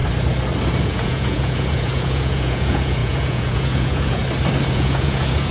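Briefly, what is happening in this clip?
Truck engine running steadily as the truck carries on along the road, a constant low hum.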